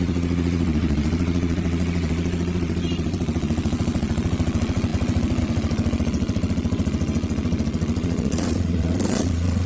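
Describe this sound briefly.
Yamaha XMAX 250 scooter's single-cylinder four-stroke engine running loud through a Burnout full-system exhaust with a long GP-style muffler.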